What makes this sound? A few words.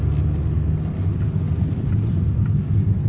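car horn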